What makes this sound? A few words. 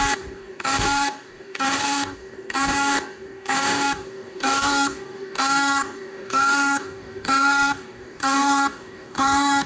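MIG welding arc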